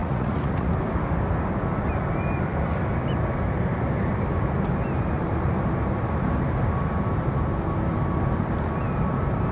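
Steady distant jet engine rumble from airliners on the runway, carried across open water, with a few faint bird chirps.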